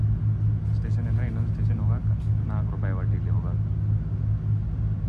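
Inboard engine of a small passenger boat running steadily underway, a loud, constant low hum heard from inside the cabin.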